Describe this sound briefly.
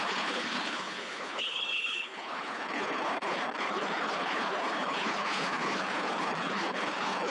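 Steady noise of dense city road traffic: cars, motorcycles and auto-rickshaws driving past.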